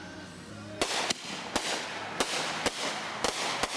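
Consumer fireworks going off: about seven sharp bangs at irregular intervals over a steady hiss, starting about a second in.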